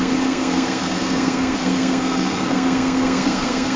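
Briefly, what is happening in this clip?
Aerosol can of primer spraying in repeated on-and-off bursts of hiss over the steady hum of a running heater.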